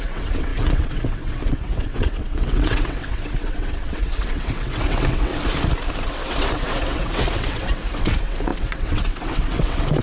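Enduro motorcycle riding a rough off-road track: steady wind buffeting on the microphone over the bike, with frequent knocks and rattles from the bumps. The sound drops off sharply near the end.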